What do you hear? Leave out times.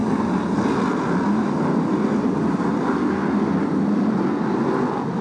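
A pack of BriSCA F1 stock cars racing on a shale oval, their V8 engines running loudly together as one dense, continuous engine noise.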